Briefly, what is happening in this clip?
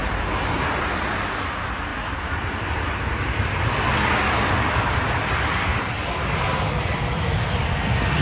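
Jet engines of landing Airbus A320-family airliners.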